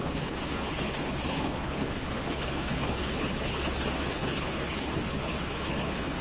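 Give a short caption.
Helicopter in flight heard from inside the cabin: the rotor and engine make a steady low hum with a rushing noise over it, unchanging throughout.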